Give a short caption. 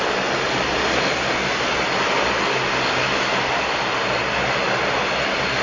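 Bombardier Dash 8 Q400's two Pratt & Whitney PW150A turboprops running steadily at taxi power: a droning propeller hum with a thin, steady high whine above it.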